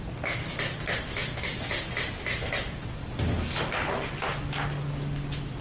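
Plastic aquarium background sheet crackling as its backing is peeled off and the sheet is handled: a quick run of short crackles, about three a second, then a thump about three and a half seconds in and a few more crackles.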